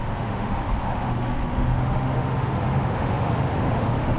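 Steady outdoor background noise with a low, even engine-like hum under it.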